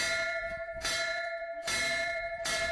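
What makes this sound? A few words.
temple bell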